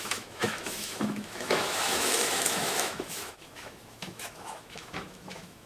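A few light knocks as a heavy cardboard box is set down on a wooden table, then a rushing hiss lasting about two seconds, followed by faint scattered ticks.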